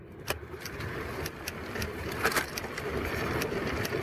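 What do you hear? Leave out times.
Mountain bike riding along a dirt trail, heard from a camera mounted on the bike: the knobby tyre rolling and crunching over dirt, with frequent clicks and knocks of the bike jolting over bumps and wind buffeting the microphone.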